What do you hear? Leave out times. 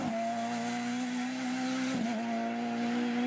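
Rally car engine at high revs. Its note dips and climbs again several times.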